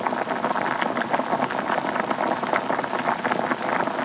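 A pot of curry bubbling as it simmers: a steady, dense crackle of many small pops.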